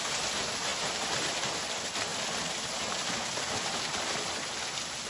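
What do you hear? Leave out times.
Small waterfall pouring steadily off a rock ledge, the water splashing onto rocks and onto a person sitting beneath it.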